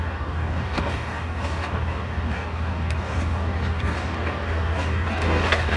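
A vehicle engine idling with a steady low rumble, with a few scuffs and knocks that come more often near the end.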